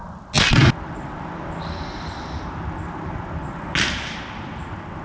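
35 Whelen rifle shot heard at the paper target: a very loud, sharp double crack as the Barnes 180-grain TTSX bullet strikes the paper. A second, fainter bang with a short ringing tail comes about three seconds later.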